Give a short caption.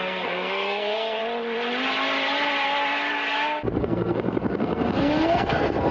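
Audi quattro rally car's turbocharged five-cylinder engine revving hard on a rally stage, the pitch climbing and dropping again and again through the gears.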